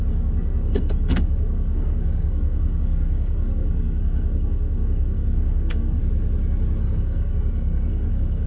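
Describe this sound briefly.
Log truck's diesel engine idling steadily, heard inside the cab as a low rumble.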